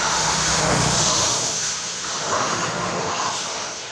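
A motor vehicle's engine droning as it passes. It is loudest about a second in, swells again more weakly around three seconds, then fades away.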